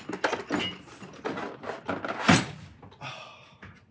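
A foamcore sorter tray loaded with metal air tools set down into a metal toolchest drawer: a run of knocks and clatters as it settles and the tools shift, the loudest thump about two and a half seconds in.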